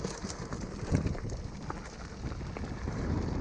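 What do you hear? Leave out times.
Mountain bike rolling over a rough dirt trail strewn with dry leaves and twigs: tyres crunching, the bike rattling with many small knocks over the bumps, and wind buffeting the microphone.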